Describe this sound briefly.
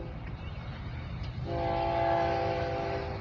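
Air horn of an approaching diesel freight locomotive sounding a multi-note chord.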